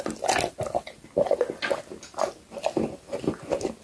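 A Cane Corso eating crumbly cake off a carpet: faint, irregular chewing and crunching, several short bites a second.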